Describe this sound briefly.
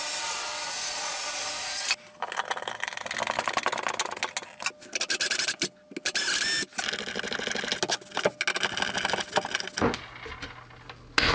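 Woodworking sounds in quick succession.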